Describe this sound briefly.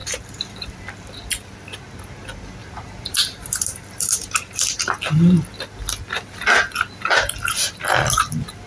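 Close-up mukbang eating sounds: biting, crunching and chewing freshly fried chili spring rolls (dynamite lumpia) with rice. Sharp crisp crunches come and go.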